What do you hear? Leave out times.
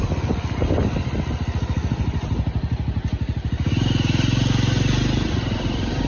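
Engine and road noise from a moving vehicle.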